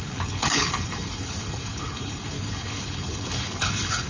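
A metal spoon scraping against a cooking pan twice, about half a second in and again near the end, as food is scooped out for plating, over a steady low hum.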